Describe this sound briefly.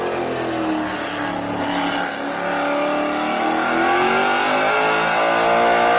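Supercharged engine of a Holden panel van held at high revs in a smoking burnout, its rear tyres spinning.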